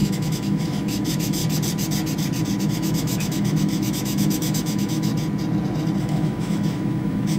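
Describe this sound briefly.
Black Sharpie permanent marker rubbing and scratching across watercolour paper as a tentacle is coloured in solid.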